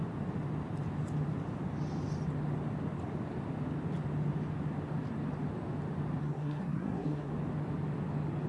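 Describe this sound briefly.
Steady low drone of ship engines across the water, a constant hum over an even rumble.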